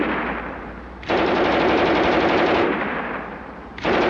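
German MG 34 machine gun (7.92 mm Mauser) firing long, fast bursts. One burst stops as the sound begins and dies away over about a second. A full burst of about a second and a half follows, and another starts near the end.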